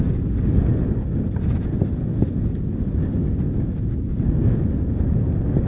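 Wind buffeting an action camera's microphone as it moves along a rough dirt track, a steady low rumble with a few faint knocks from the bumps.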